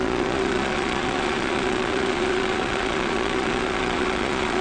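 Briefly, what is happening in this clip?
Petrol-engined positive-pressure ventilation fan running steadily, a loud, unchanging engine drone that holds one constant pitch throughout.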